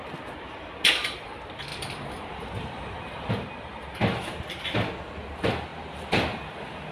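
A handful of sharp, irregular knocks over a steady background hiss: one loud knock about a second in, then five more in the second half.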